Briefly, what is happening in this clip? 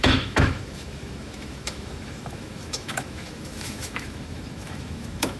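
Hammer driving nails into a window frame.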